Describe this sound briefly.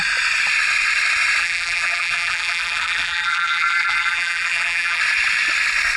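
Pool water sloshing with a steady watery hiss, heard from a camera at the waterline.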